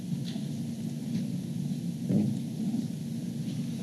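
Low, steady rumble of background noise in a large meeting hall, with a few faint, brief sounds standing out.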